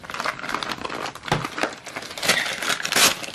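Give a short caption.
Wrapping paper being torn and crumpled off a gift box: a run of crackling rips.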